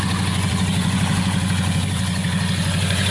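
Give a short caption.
Jeep CJ rock crawler's engine under hard load climbing a steep rock hill.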